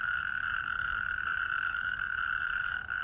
Frogs near Babenhausen, Deutschland - Noisy Frogs in a spring evening in a big puddle
Recorded with a Zoom H2n during a stroll trough the fields and woods near Babenhausen - a sunny Saturday evening after a cold and rainy day. Next to the town so much nature - so amazing, we love this place!